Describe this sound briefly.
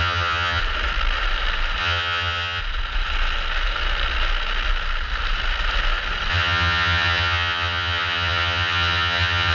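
Steady rushing roar of wind buffeting a helmet-mounted camera, with the wheels of an unpowered speed trike rolling fast on asphalt on a downhill run.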